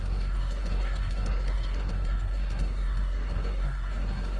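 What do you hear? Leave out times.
Fishing boat's engine running steadily, a low hum with a higher whine over it.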